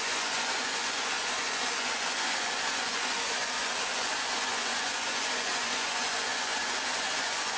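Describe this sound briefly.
A steady, unbroken hiss that holds the same level throughout, with a faint hum underneath.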